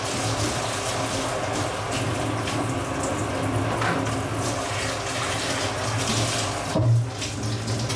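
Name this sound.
water tap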